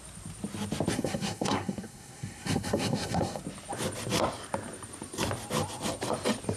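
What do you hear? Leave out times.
A large kitchen knife chopping brinjal (eggplant) on a wooden chopping board: an irregular run of knocks as the blade goes through and strikes the wood, with a few sharper, louder strikes.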